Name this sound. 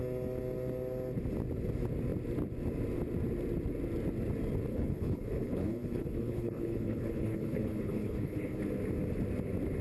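rotary engine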